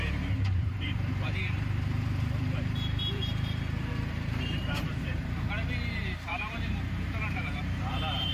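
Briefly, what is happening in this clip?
Auto-rickshaw engine running as heard from inside its open cabin while it drives through traffic, with vehicle horns sounding at times.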